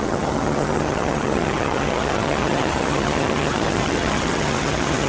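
Steady, even wash of ocean surf breaking on the beach.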